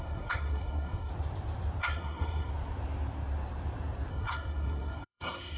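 Wild turkey toms gobbling: three short, sharp gobbles about one and a half to two and a half seconds apart, over a steady low rumble. The sound cuts out briefly near the end.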